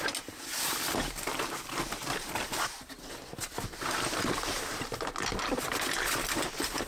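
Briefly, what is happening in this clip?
A canvas tool bag being pushed and wedged into a foam-lined storage drawer: fabric rustling and scraping, with many short knocks throughout.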